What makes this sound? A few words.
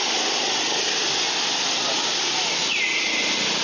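bird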